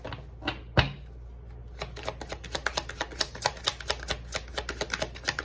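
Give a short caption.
A deck of oracle cards being shuffled by hand.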